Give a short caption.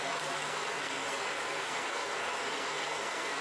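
Blowtorch flame hissing steadily on the hot end of a home-built Stirling engine, with the engine's pistons and linkage running and clattering lightly underneath.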